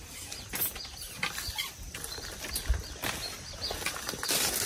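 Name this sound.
rustling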